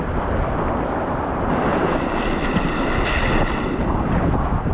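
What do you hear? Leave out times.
Strong wind buffeting the microphone over water rushing and splashing against the hull of a Hobie Tandem Island sail kayak moving fast through rough, choppy sea.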